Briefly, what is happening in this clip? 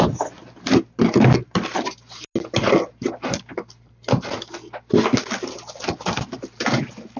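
Cardboard shipping box being opened by hand: flaps bent back and scraped, with irregular thunks and knocks of cardboard and its contents.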